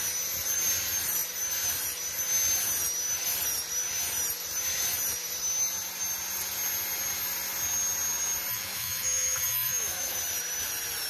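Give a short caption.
Electric angle grinder with an abrasive disc grinding the steel handle of a claw hammer. The motor's whine sags in pitch and recovers again and again as the disc is worked along the metal.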